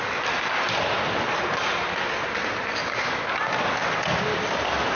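Ice hockey play on a rink: a steady noisy din of skates on ice, broken by many short knocks and clacks of sticks and puck.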